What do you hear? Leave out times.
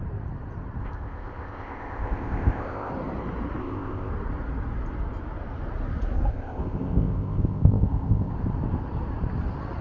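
Street traffic on a city avenue: cars passing in a steady wash of road noise.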